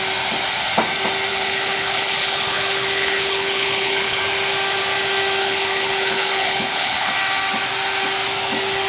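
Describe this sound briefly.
Handheld electric wood router running at speed and cutting into a wooden door frame: a steady high-speed motor whine over a constant hiss of chips being cut, with a few sharp knocks scattered through it.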